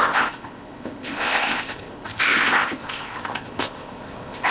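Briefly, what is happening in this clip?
Cowboy boots stomping on vintage glass radio vacuum tubes and their cardboard boxes on concrete: glass shattering and crunching underfoot in repeated, irregular bursts.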